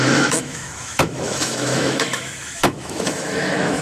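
Skateboard wheels rolling on concrete, broken by two loud, sharp smacks of the board striking about a second and a half apart.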